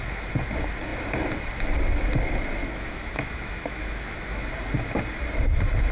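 A few sharp single computer mouse clicks, spaced irregularly, over a faint steady background hiss, with two brief soft rustling noises between them.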